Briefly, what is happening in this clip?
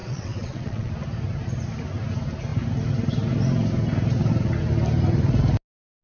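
A steady low rumble, like an engine running at a distance or wind on the microphone.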